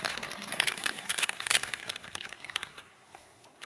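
Packaging of Nestlé Toll House cookie dough crinkling and crackling as it is handled and opened: a run of quick crackles over the first three seconds that then thins to a few faint clicks.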